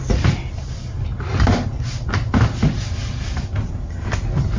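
A few light knocks and clicks, the loudest about one and a half seconds in, over a low rumble.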